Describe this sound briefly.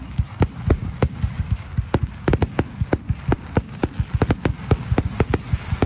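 Fireworks display: aerial fireworks bursting in rapid, dense bangs and crackles over a deep rumble.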